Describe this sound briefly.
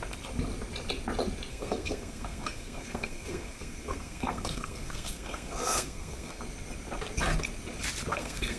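Close-miked chewing and lip smacking of a person eating butter naan with mutton curry: a stream of short, irregular wet clicks and smacks.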